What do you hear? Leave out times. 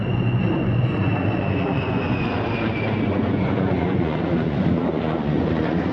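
Tu-160 bomber's four turbofan jet engines, loud as it flies overhead.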